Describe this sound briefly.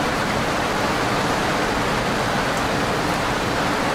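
Steady, unbroken rainfall, an even wash of noise with no breaks or changes.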